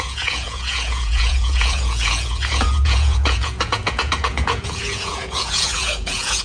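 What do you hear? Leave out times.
Wire balloon whisk beating thick cake batter by hand in a bowl: a rapid run of scraping strokes and clicks as the wires strike the bowl.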